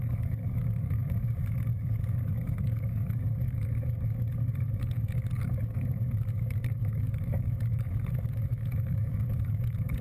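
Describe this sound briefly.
Steady low rumble of a vehicle under way at an even speed: engine and road noise with no change in pitch.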